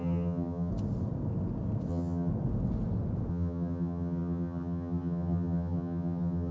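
Steady low rumble like a vehicle's running noise, with a faint click about a second in and a brief high hiss around two seconds.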